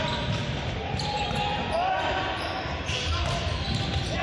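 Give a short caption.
Indoor volleyball rally in a large echoing gym: the ball struck with sharp smacks on serves, sets and hits, sneakers squeaking on the hardwood court, and players and spectators shouting and calling throughout.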